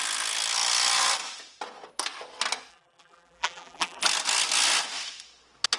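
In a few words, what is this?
impact driver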